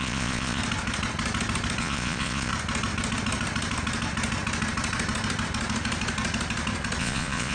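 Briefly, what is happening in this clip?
1981 Harley-Davidson FLHS Shovelhead V-twin kick-started: a couple of knocks from the kick.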